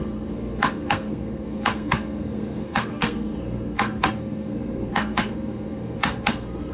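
A plastic button on an AcuRite weather station display console is pressed about once a second to step through its menus. Each press gives a sharp double click, press and release, about a quarter second apart.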